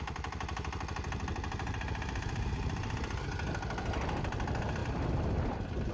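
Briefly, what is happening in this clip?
Engine of a sanedo, a homemade motorcycle-based farm tractor, running with a rapid, even chugging beat as it drives over the field, growing gradually louder.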